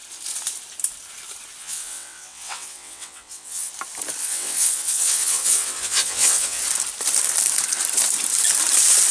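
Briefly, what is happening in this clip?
Footsteps crunching through dry fallen leaves.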